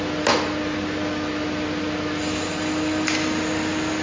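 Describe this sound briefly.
Arc welding of the steel gearbox mount brackets onto the car's chassis frame: a steady hum with a few sharp clicks.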